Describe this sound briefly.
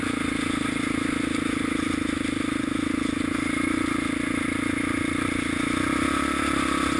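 Quad (ATV) engine running steadily at an even pace as it rides along gravel and leaves.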